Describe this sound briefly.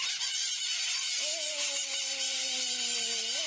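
A large flock of maritaca parakeets screeching and chattering continuously at close range.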